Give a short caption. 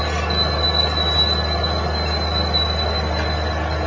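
Mining haul truck tipping its raised dump body: rock and gravel slide off with a rough rushing noise, over a steady low engine hum and a thin, high-pitched squeal held throughout.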